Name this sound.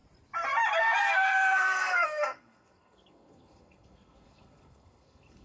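rooster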